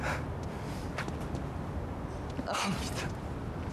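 A man's distressed breathing over a quiet background: one loud, sharp breathy exhale about two-thirds of the way in, ending in a short falling cry of the voice.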